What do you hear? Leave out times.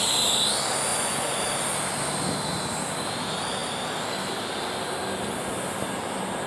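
Parrot AR.Drone 2.0 quadcopter's electric motors and propellers whining in flight as it moves away.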